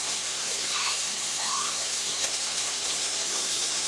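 Heavy rain falling steadily on pavement and grass, a continuous even hiss.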